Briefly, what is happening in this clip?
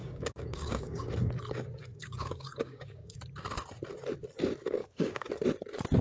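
Close-miked chewing of crunchy refrozen freezer frost: a dense, irregular run of crisp crunches.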